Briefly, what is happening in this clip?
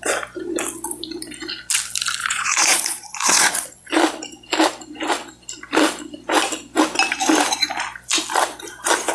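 Close-up chewing and crunching of crisp raw lettuce leaves and fried rice.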